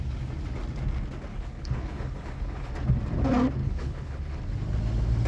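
Inside a car driving slowly through heavy rain: a steady low engine and road rumble, with rain on the car's body and windscreen. A short voice-like sound comes in briefly near the middle.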